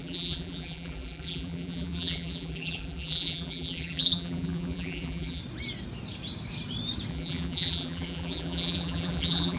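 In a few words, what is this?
goldfinch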